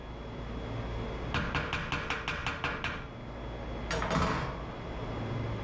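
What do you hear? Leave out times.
MIG welder arc crackling on the steel of an exhaust pipe.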